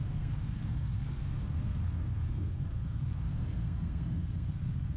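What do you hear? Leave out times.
Steady low rumble of motorcycle engines riding through a narrow street, heard from a moving motorcycle.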